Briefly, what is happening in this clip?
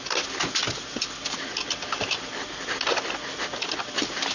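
Irregular small metal clicks, taps and clinks of steel throttle-linkage rods, rod ends and pliers being handled and fitted, over a faint steady hum.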